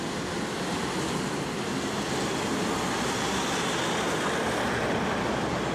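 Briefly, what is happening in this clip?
Road traffic moving off across a railway level crossing as the boom gates lift, a loud steady rush of passing vehicles.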